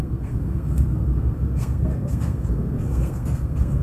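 Black Sharpie marker writing on a paper index card: a run of short, separate pen strokes as the felt tip moves across the card.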